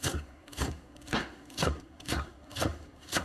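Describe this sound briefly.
Chef's knife dicing red onion into small squares on a plastic cutting board.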